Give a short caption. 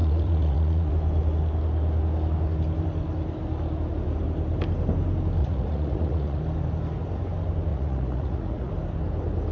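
A steady low mechanical drone, the sound of a motor running, holds throughout at one deep pitch, with a few faint clicks over it.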